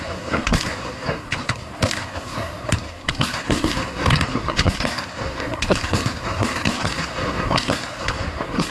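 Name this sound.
fireworks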